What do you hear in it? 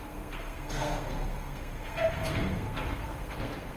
Sound effects > Other mechanisms, engines, machines
Old Soviet Blockhouse Elevator
Taking an elevator ride in an old soviet building.